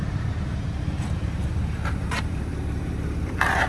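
Handling and movement noise of someone climbing out of a car's back seat: a steady low rumble with a few faint clicks, and a short scraping rustle near the end.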